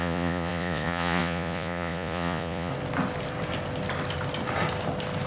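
Rats' claws scrabbling and tapping on a plastic bucket's rim and lid: a few faint scrapes and small clicks, with a sharper click just before the end, over a steady faint hum.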